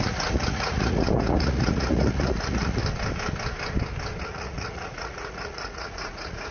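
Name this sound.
truck engine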